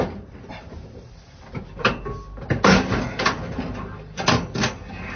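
Knocks and rattles of a Trumatic caravan heater's front casing being lifted and pulled off, the loudest knock about two and a half seconds in.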